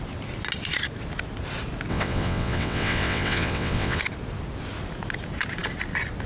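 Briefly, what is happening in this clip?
A small plastic container handled and opened by hand.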